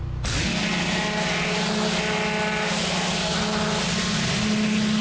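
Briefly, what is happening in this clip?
Pressure washer running, its lance blasting a jet of water onto block paving: a broad spray hiss over the machine's steady hum.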